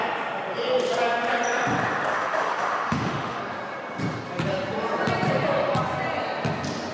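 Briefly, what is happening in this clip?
Volleyballs being struck and bouncing on a wooden gym floor, irregular sharp thuds, over players' voices and calls echoing in a large gymnasium.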